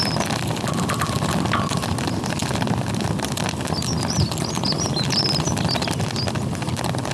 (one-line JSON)
{"title": "Nieuwvliet, Nederlands - Flags in the wind", "date": "2019-02-17 12:00:00", "description": "On the massive embankment protecting the polder, sound of two flags swaying into the wind.", "latitude": "51.39", "longitude": "3.45", "altitude": "8", "timezone": "Europe/Amsterdam"}